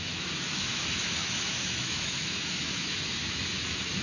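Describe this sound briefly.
Steady rain on a car's roof and glass, heard from inside the cabin, over the low rumble of the car in traffic.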